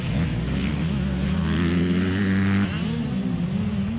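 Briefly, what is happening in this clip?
Several motocross dirt bikes running on the track at once, their engines revving up and dropping off again and again as riders go through the turns and jumps.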